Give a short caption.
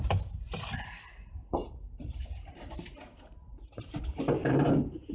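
Irregular rubbing, rustling and light knocks.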